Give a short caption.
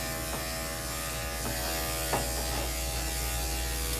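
Electric dog clipper fitted with a number one comb guard running steadily as it clips a dog's body coat, with scattered light clicks.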